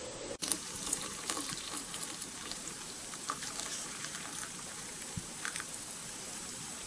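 Hot water being poured into a ceramic mug over a tea bag: a steady splashing stream with small clicks, starting abruptly about half a second in.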